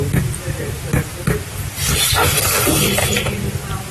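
Stylus tip tapping on a tablet's glass screen: three sharp taps within the first second and a half, followed by a faint rustle.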